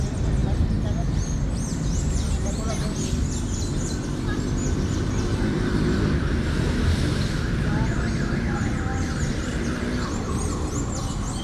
Apulo, Cundinamarca, Colombia - Apulo central park
Sound walk around the central park. Recorded the morning after the local feasts. Tense calm, asleep town. Recorded in motion with two mic capsules placed in a headphones set
4 January 2013, ~12:00